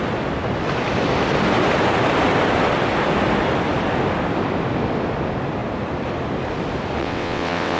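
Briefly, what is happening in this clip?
Ocean surf breaking and washing up a sandy beach.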